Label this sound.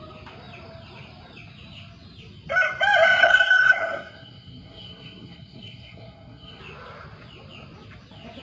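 rooster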